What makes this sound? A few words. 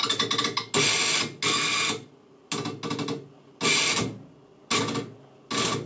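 servo motor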